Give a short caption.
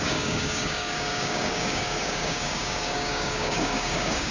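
Electric pressure washer running with a steady motor whine, its high-pressure jet hissing and splashing against a car's body panels and running board.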